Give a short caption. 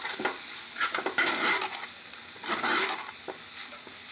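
Chopped spinach sizzling in hot oil with garlic and onions in a large metal pot, just added to the pan.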